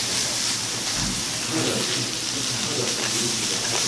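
Beef sizzling on a tabletop grill pan, a steady hiss, with faint voices underneath from about halfway.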